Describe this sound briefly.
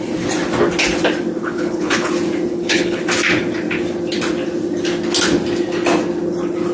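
Ham juice draining from a slit in its plastic wrapping into a kitchen sink: scattered faint ticks and drips over a steady low hum.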